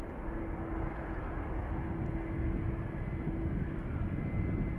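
Boeing 737-800's CFM56-7B turbofan engines at takeoff thrust as the jet lifts off and climbs away: a steady, powerful jet rumble, heaviest in the deep low end.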